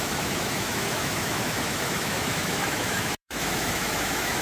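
Steady rush of water spilling down the terraced cascades of Dunn's River Falls. The sound drops out completely for a split second a little over three seconds in.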